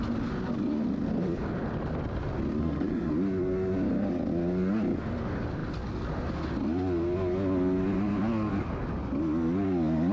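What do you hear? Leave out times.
Small-bore two-stroke dirt bike engine revving up and down over and over as the throttle is worked on a trail.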